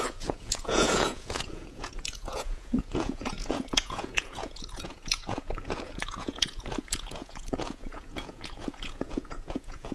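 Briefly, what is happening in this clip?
Close-miked eating of a raw prawn with chili-garlic topping: wet chewing, smacking and crunchy bites in quick clicks, with a few longer slurps.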